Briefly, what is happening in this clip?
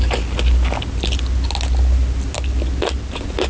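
Close-miked chewing and crunching: a mouthful of rice, omelette, sambal matah and raw leafy greens being bitten and chewed.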